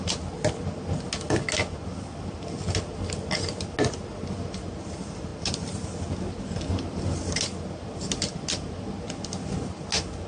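Irregular sharp clicks and small snaps from alligator clips and wire leads being handled and clipped on, the loudest about four seconds in.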